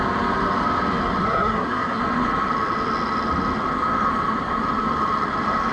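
Steady drone of two-stroke motorcycle engines running, with a constant high-pitched hum over a noisy background; no revving.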